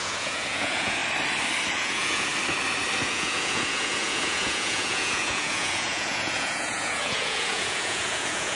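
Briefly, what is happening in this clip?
Flower pot (anar) firework fountain burning with a loud steady hiss.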